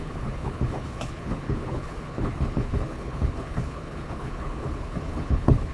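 Handwriting with a pen on paper: irregular scratching strokes and small knocks against the desk, with one louder knock near the end.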